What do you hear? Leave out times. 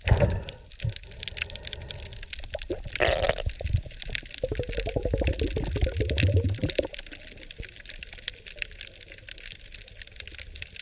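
Underwater sound picked up by a diving camera.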